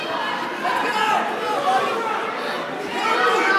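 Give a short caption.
Spectators' overlapping voices chattering in a large gymnasium, a steady hubbub of many people talking at once.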